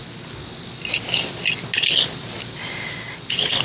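Hand trowel digging into garden soil in a raised bed: a few faint, short scrapes.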